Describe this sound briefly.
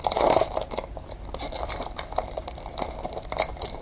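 The foil wrapper of a Pokémon trading card booster pack crinkles and tears as it is opened by hand.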